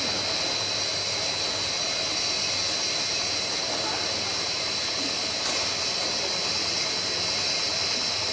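CKPE-1200 bubble film making machine running: a steady machine noise with a constant high-pitched whine over a hiss.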